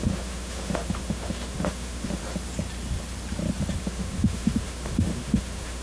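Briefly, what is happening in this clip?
Domestic cat grooming its tail fur.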